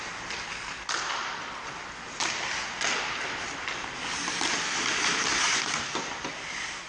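Ice hockey skate blades scraping and carving on the ice, with several sharp clacks of sticks and puck. The scraping grows louder as players crowd the net and the goalie goes down for a save.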